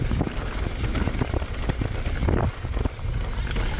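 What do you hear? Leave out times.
Mountain bike running fast down a dirt trail: heavy wind buffeting on the microphone, tyres rolling on loose dirt, and the bike clattering and knocking over bumps again and again.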